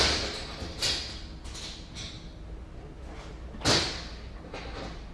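Bangs echoing inside an empty curtain-sided truck trailer: a loud one just after the start, a smaller one about a second later, and another loud one about three and a half seconds in, each ringing on briefly.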